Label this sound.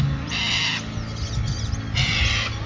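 bird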